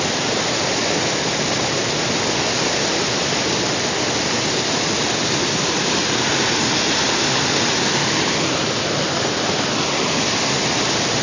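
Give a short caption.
Small mountain waterfall cascading over rocks: a steady rush of water.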